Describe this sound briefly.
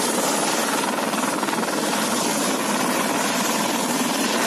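Eurocopter EC130 B4 helicopter running at close range, its turboshaft engine, main rotor and Fenestron tail rotor making a loud, steady noise with a thin high whine held throughout.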